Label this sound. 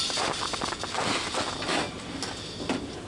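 propane heater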